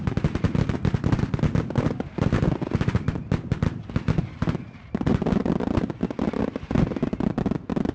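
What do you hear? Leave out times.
Spanish-style mascletà: a dense, near-continuous barrage of ground-level firecrackers going off in rapid, overlapping bangs, with aerial fireworks bursting overhead.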